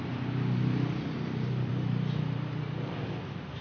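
A motor vehicle's engine running with a low, steady hum. It grows louder about half a second in and eases off near the end.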